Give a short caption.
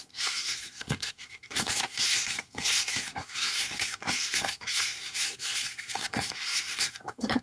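Hands flipping through a pad of printed background paper sheets: sheets rustling and rubbing against one another in rapid, irregular strokes, with a few short pauses.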